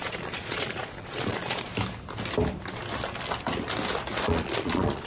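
Paper crinkling and rustling as an item is unwrapped by hand from crumpled white packing paper, with a few louder crackles in the second half.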